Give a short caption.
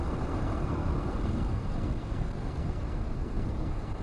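Steady engine, wind and road noise of a motorcycle on the move, picked up by a mic inside the rider's helmet.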